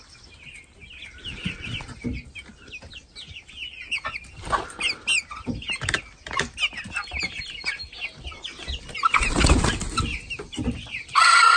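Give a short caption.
Two-month-old cockerels, an Ameraucana and a Black Copper Marans, giving their first crows.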